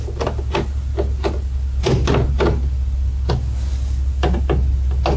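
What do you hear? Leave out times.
Hand screwdriver working the licence-plate screws, with irregular small clicks and taps of the tool on the screws and the plastic camera bracket. A steady low hum sits underneath.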